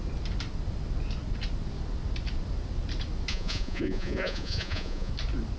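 Typing on a computer keyboard: irregular short key clicks, a few at a time.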